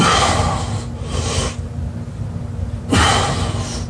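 Heavy breathing of a man straining to hold a headstand: two strong, forceful exhales about three seconds apart, with a softer breath in between.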